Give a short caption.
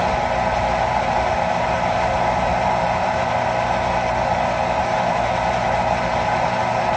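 Jet pump motor running steadily as it pumps the pressure tank up, an even hum with no clicking or chatter.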